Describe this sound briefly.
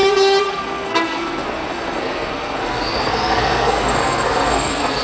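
City street traffic: a steady mix of bus and car engines and tyres.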